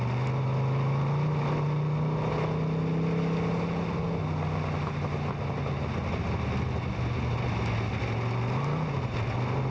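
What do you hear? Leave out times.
Dirt-track race car engine running hard on practice laps. The engine note climbs on the straights and drops off as the driver lifts for the turns.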